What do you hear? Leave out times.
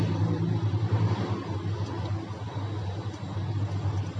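A steady low hum runs throughout.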